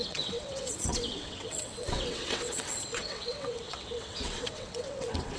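Birds chirping repeatedly in short calls, with a few soft taps as the bottom of a plastic bottle is pressed onto paper.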